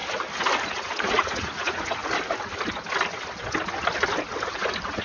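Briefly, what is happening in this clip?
Water washing along the hull of a small wooden sailing dinghy under way, with wind on the microphone.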